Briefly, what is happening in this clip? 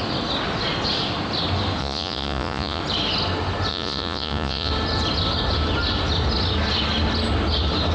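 Street ambience with birds chirping busily throughout.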